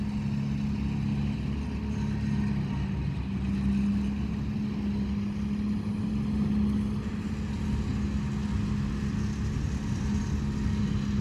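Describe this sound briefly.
1990 GMC TopKick leaf truck with its leaf vacuum running, a steady loud drone with a strong even hum, while leaves are raked into the intake hose.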